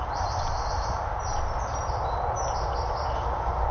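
Several birds chirping in short high phrases, over a steady low rumble of outdoor noise.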